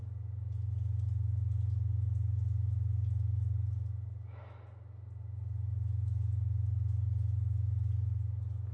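A low, steady rumbling drone that swells and fades, dipping briefly about five seconds in, where a short hiss passes over it.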